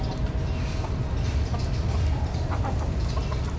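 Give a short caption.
A kitten chewing wet cat food and dry kibble, with scattered small clicks, over a steady low rumble.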